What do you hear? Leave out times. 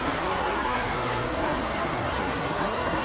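Electric express trains approaching and running along the line: a steady, even rumble and rush of noise.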